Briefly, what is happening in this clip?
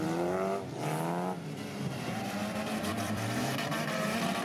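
Several stock car engines running hard on a dirt track, their overlapping pitches rising and falling as the cars accelerate, lift and change gear.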